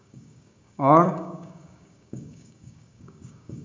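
Marker pen writing on a whiteboard: a series of short strokes scraping across the board, with faint squeaks.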